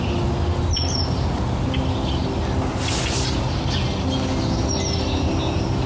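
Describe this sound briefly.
Background nature ambience: birds chirping now and then, a few short high chirps, over a steady noisy hiss, with soft low sustained tones underneath.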